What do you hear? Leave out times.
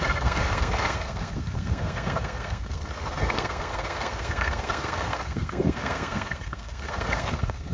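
Skis scraping and sliding over packed snow, with wind rumbling on the microphone.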